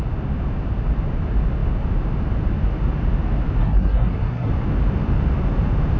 Oberbilk, Düsseldorf, Deutschland - Düsseldorf, tanzhaus nrw, main stage
At the empty main stage hall of the tanzhaus nrw. The sound of the ventilation and the electric lights.
This recording is part of the exhibition project - sonic states
soundmap nrw - sonic states, social ambiences, art places and topographic field recordings
soundmap nrw - social ambiences, sonic states and topographic field recordings